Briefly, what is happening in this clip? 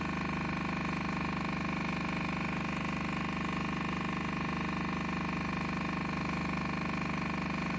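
Two-stroke diesel engine of a 1965 Agrostroj Prostějov T4-K10-A articulated small tractor running steadily as the tractor drives along, heard loud and close from the driver's seat. Its speed holds even throughout, with no revving.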